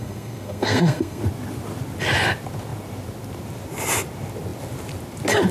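A person coughing: single short coughs about half a second in and again about two seconds in, then a quick cluster of coughs near the end.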